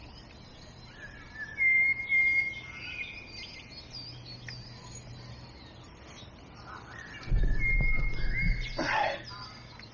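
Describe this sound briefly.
Wild birds singing and chirping all through, a spring dawn chorus, with short whistled phrases and chirps coming one after another.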